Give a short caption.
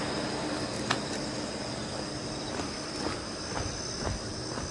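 A steady high-pitched insect chorus, with the rumble of a passing aircraft fading out.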